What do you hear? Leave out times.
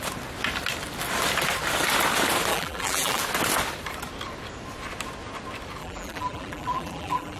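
Dry leaves, stalks and wooden poles rustling and crackling as they are handled, with scattered snaps and light knocks, in two longer spells of activity.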